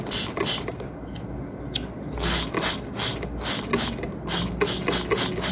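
Cleaner sprayed onto a laptop's blower-type cooling fan in many short hissing bursts, with one longer burst about two and a half seconds in.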